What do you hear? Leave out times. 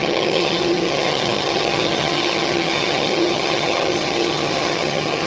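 Boeing 787-8's GEnx-1B turbofan engines running at idle as the airliner taxis in: a steady, even rush with a constant hum tone running through it.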